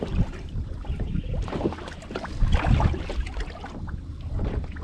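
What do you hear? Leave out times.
Gusty wind buffeting the microphone and choppy lake water slapping against the hull of a fishing boat, in uneven surges.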